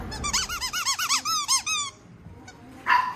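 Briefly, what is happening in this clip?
A small dog yipping in two quick runs of high-pitched, rising-and-falling cries, with a single sharp yelp between them.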